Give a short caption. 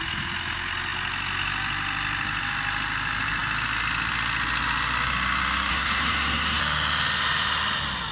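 Fiat 640 (New Holland) tractor's four-cylinder diesel engine running steadily under load while its front blade pushes sand, growing slightly louder.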